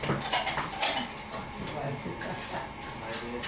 Euclid Ave. Apt A, Boulder, CO - Whatevs
just hangin out